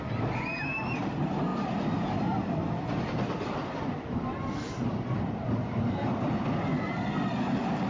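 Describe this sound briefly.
Pinfari steel roller coaster train running along its track past the camera, a steady rattling rumble of wheels on rail, with riders' and crowd voices mixed in.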